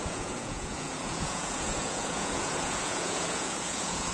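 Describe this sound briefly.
Hornby R695 Intercity 125 OO-gauge model train running on its track: a steady rolling rumble of motor and wheels with a few clicks. It grows louder.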